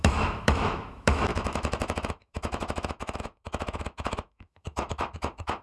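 Hammer striking the end of a half-inch copper pipe to flatten it shut: a few separate heavy blows at first, then quick runs of many sharp taps.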